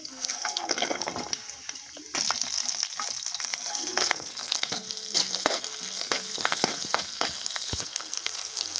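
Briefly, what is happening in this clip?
Tempering spices (urad dal, mustard seeds, cumin) sizzling in hot oil in a metal kadai.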